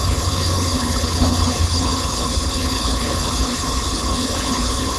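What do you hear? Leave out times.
Water running steadily from a bathroom faucet into a sink.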